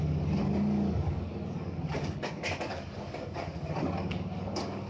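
A steady low mechanical hum, louder in about the first second, with a few sharp clicks of a metal fork against a plate a couple of seconds in and again near the end.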